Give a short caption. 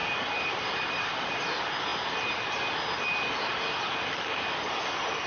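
Steady rush of running water at a shallow woodland bathing pool, with scattered faint high chirps of small birds and a thin steady high-pitched tone throughout.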